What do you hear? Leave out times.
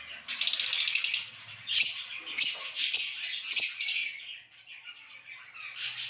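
Lovebirds chirping: runs of rapid, high-pitched chirps and chatter with short breaks between them.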